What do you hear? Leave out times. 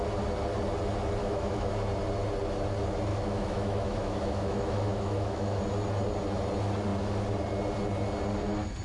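Quest Kodiak 100's Pratt & Whitney PT6A turboprop engine and propeller heard inside the cockpit during the landing, a steady pitched drone over a deep rumble.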